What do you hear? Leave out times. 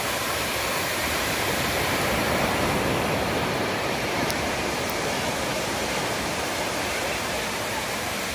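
Ocean surf breaking and washing up a sandy beach.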